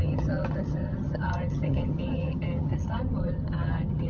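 A woman talking inside a car cabin, over the car's steady low engine and road rumble.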